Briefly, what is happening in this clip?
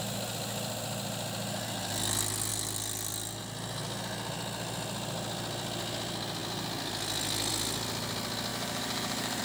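Mahindra Yuvo 575 DI diesel tractor engine running under load as it pulls a trailer heaped with mud through soft ground.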